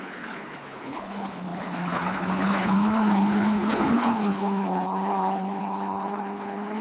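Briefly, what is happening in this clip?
Rally car engines revving hard as the cars drive a snow-covered stage one after another, the pitch climbing and falling repeatedly with the gear changes.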